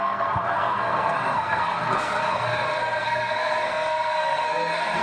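Fire engine siren in a fast yelp, rising and falling several times a second, which fades out about two and a half seconds in, leaving a steady held tone.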